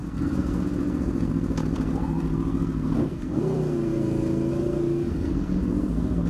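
Aprilia RSV4's V4 engine on its stock exhaust running at low revs as the bike pulls away slowly in first gear. The revs rise briefly about halfway through, then settle back.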